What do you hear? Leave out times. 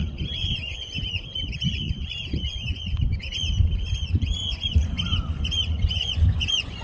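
A dense, continuous chorus of many small birds chirping rapidly and high-pitched, over a low, gusty rumble.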